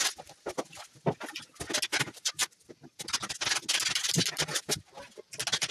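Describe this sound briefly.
Irregular scraping, rustling and light knocks from cabinet boards and hand tools being handled on a countertop, in short uneven bursts with brief pauses between them.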